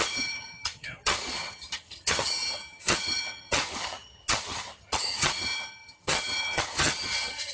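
About ten pistol shots fired one after another from a SIG Sauer P365 micro-compact, roughly one every half second to a second. Several are followed by a ringing ding as the bullet strikes a steel target plate.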